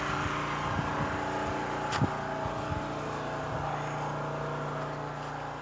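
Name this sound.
engine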